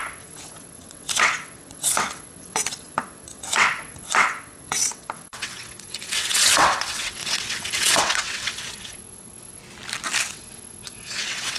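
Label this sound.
knife chopping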